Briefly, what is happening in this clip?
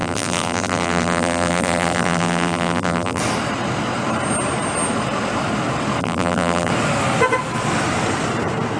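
Steady road traffic noise from vehicles moving through city streets.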